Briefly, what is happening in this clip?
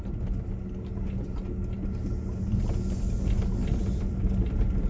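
Car cabin noise while driving: a steady low road and engine rumble.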